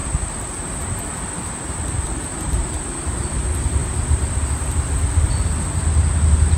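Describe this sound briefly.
Insects, likely crickets, chirring in a steady high-pitched drone, under a low rumble on the microphone.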